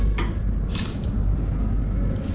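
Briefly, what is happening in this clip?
Room noise: a steady low hum.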